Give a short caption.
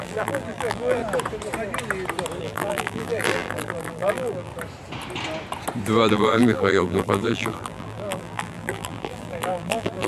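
Table tennis rally: the ball clicking off paddles and the table in quick, irregular succession.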